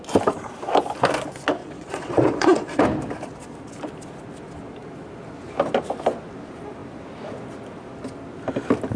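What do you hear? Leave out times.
Intermittent clunks, clicks and scrapes of a car battery being set down in its tray and its cable and hold-down hardware being handled in the engine bay.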